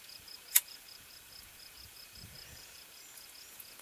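Insect chirping in a steady pulsed rhythm, several chirps a second. Two sharp clicks about half a second apart come from the rifle being handled.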